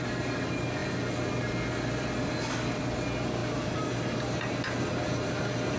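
Steady hum and rush of commercial kitchen machinery, such as exhaust-hood fans, with a couple of light clicks about four and a half seconds in.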